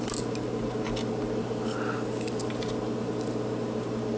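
Soldering on a TV power board: a few faint clicks and ticks as the soldering iron and solder wire touch the pins, over a steady low hum.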